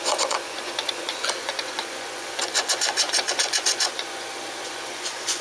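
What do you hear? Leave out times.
An animal scratching and digging inside a wall, in bursts of rapid scraping strokes.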